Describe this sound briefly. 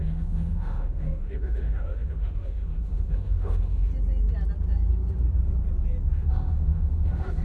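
Steady low rumble of a tour coach's engine and road noise inside the passenger cabin, with faint voices.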